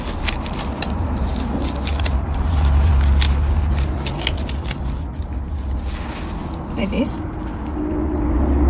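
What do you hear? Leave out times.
Sterile surgical gloves being pulled on.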